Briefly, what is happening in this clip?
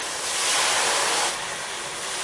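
Tofu deep-frying in a wok of hot oil.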